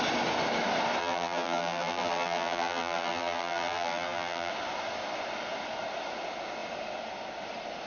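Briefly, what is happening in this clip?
Electric locomotive-hauled passenger train passing through a station at about 80 km/h on a speed restriction.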